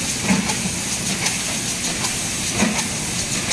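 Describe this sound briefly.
DGM folder gluer running.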